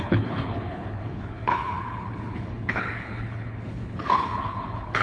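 Pickleball rally: paddles striking a hard plastic ball with sharp pops, about five or six hits roughly a second apart, the first the loudest, each ringing briefly in the large hall.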